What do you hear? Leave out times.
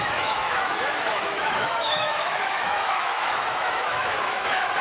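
A basketball game crowd in a gym.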